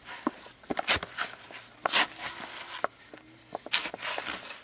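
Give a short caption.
Irregular knocks, taps and scrapes of hands-on building work.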